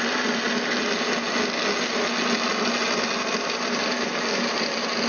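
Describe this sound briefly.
Electric countertop blender running at a steady speed, grinding an orange spice paste, with a constant-pitch motor whine.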